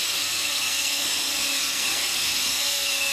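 Steady hiss with a faint, even hum underneath: continuous mechanical background noise with no breaks or strokes.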